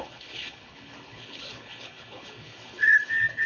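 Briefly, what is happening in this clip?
A person whistling two drawn-out notes.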